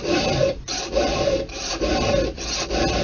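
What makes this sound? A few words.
file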